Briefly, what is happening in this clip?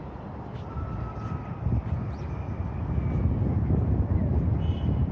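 Outdoor city ambience.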